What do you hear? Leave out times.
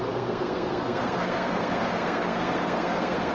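Steady mechanical rush with a low hum from the ferry's machinery around the passenger gangway.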